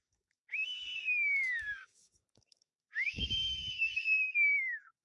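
A person whistles two long calls to summon a wild kite. Each call holds a high note and then slides down, the second longer than the first.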